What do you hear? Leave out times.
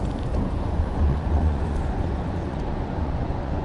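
Steady low outdoor rumble with small swells and no distinct events.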